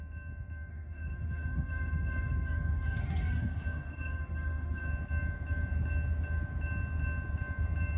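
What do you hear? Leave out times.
Diesel-hauled train rumbling steadily as it runs by.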